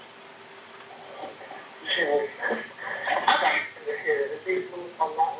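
Recorded emergency phone call: a steady low hum on the line for about two seconds, then voices talking, too unclear to make out.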